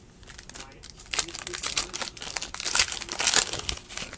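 Trading card pack wrapper crinkling and rustling as it is handled, starting about a second in and dying away near the end.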